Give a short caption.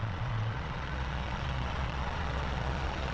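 Diesel semi-truck engines running as the tractor-trailers pull past, with road noise.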